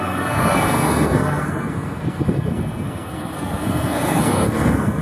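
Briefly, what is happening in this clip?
Vintage cars driving past on a country road, sounding their horns.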